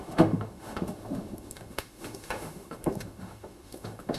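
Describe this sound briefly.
Ratchet wrench clicking in irregular spurts, with metal tools clinking, as a bolt on a washing machine's tub ring is tightened.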